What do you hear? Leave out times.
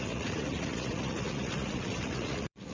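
Steady engine and road noise heard inside a bus cabin while the bus drives at speed.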